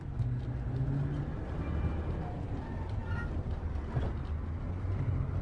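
Large motorhome driving through town, heard from inside the cab: a steady low engine and road rumble.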